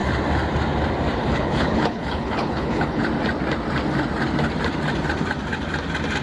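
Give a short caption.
Two ALCo-design WDM3A diesel locomotives working hard at the head of a passenger train as they pass close by, their engines loud and deep.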